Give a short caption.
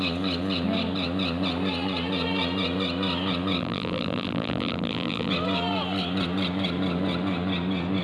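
Sport motorcycle engine running at held revs, its pitch wavering up and down as the stunt rider works the throttle.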